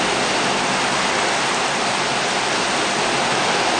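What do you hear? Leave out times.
Heavy rain falling steadily, a downpour.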